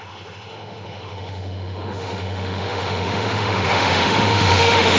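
Approaching diesel locomotive hauling an express train, its steady engine drone and the train's rumble growing louder as it nears.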